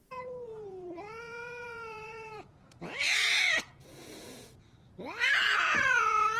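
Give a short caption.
A long-haired cat giving long, drawn-out yowling meows, four in a row, each bending up and down in pitch. Short bursts of rough, noisy sound come between some of the calls.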